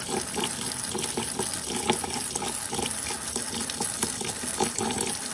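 Kitchen tap running steadily into a sink, with the quick, irregular scrapes of a knife scaling a wet pinfish.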